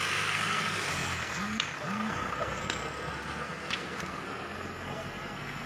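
A vehicle engine idling steadily under a loud hiss of street noise, with a few brief voices and several faint sharp clicks.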